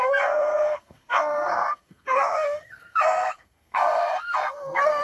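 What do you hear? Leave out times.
American foxhound baying.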